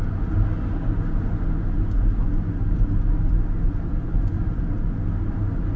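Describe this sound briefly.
Car cabin noise while driving.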